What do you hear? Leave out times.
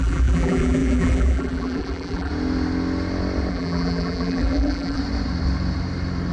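Dirt bike engine running at trail speed, revs rising and falling as the rider rolls on and off the throttle, with wind buffeting the helmet-mounted microphone.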